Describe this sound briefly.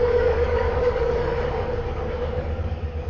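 Kelana Jaya Line LRT train heard from inside the car while running on elevated track.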